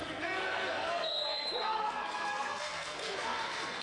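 Several voices shouting at once in a large, echoing gymnasium during a wrestling bout, with thumps on the floor or mat.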